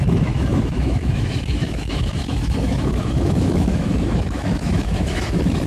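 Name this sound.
freight train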